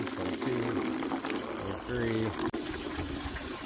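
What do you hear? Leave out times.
A thin stream of water from a garden-hose return line pouring into a plastic bucket, filling it at full flow.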